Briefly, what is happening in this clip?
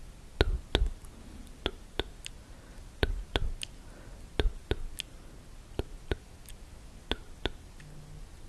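Close-miked ASMR 'invisible trigger' sounds made to imitate objects: scattered soft clicks, some with a low thud.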